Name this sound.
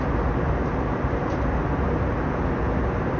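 airliner cabin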